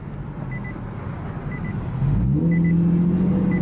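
Nissan 370Z's 3.7-litre V6, breathing through high-flow cats and a GTHaus Meisterschaft axle-back exhaust, heard from the cabin: a low rumble, then revving up about two seconds in and pulling on load with a steady, louder note. A short double-beep warning chime repeats about once a second: the parking brake is still on.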